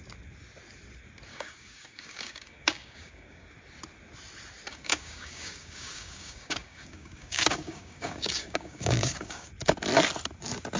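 Handling a folding camp table: sharp clicks and scrapes of its frame as it is unfolded and set up. In the second half, dense rustling and crinkling of a plastic bag being handled.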